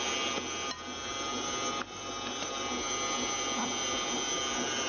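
Kenwood kMix stand mixer running steadily, its beater turning through vanilla cake batter in a steel bowl, with a constant motor whine.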